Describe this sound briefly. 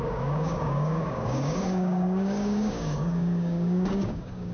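Two drift cars, a Nissan S13 and a BMW E36, sliding in tandem: engines revving up and down through the drift with tyre squeal.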